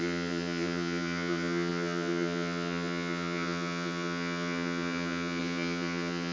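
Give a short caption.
Kawasaki Ninja 250R parallel-twin engine pulling away and accelerating.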